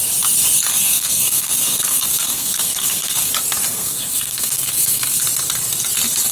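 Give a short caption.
Aerosol spray paint can hissing in long sprays with a crackly sputter, starting and stopping several times.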